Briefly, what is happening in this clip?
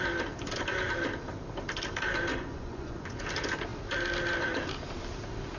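A landline telephone being dialed by hand.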